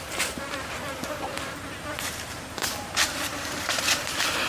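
Insects buzzing in the forest, with scattered light clicks and ticks throughout and one sharp click a little after two and a half seconds in.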